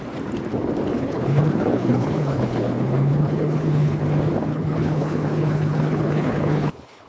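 Boat's outboard engine running with a steady low hum, heavy wind rumbling on the microphone over it; both cut off abruptly near the end.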